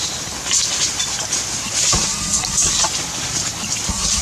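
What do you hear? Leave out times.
Dry leaves crackling and rustling in short, scattered clicks as macaques shift about on the leaf-strewn ground.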